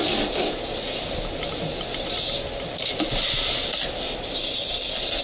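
A few sparse computer keyboard and mouse clicks as code is selected and deleted in a text editor, over faint steady room noise.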